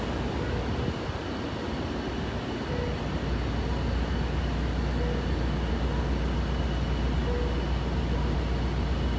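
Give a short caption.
Siemens Charger SC-44 diesel-electric locomotive's engine running steadily, a continuous hum with several steady tones.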